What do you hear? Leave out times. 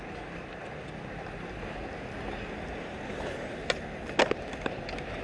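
Skateboard wheels rolling on concrete, with sharp clacks here and there of boards popping and landing.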